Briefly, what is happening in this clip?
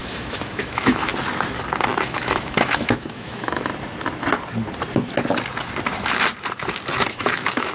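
Plastic shrink wrap on a sealed trading card box being torn and crinkled off by hand, an irregular run of crackling with sharp snaps.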